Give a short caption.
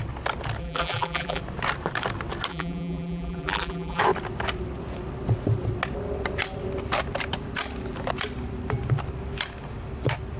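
Blue Dot Outfitters Kona kayak cart being taken apart by hand: irregular clicks, clanks and rattles of its parts being pulled off, handled and packed away.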